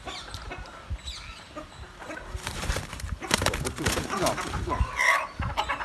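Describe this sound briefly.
Chicken clucking while it is held and handled.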